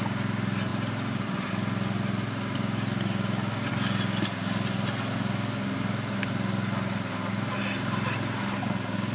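Steady low hum of an engine running, with a few faint light clicks.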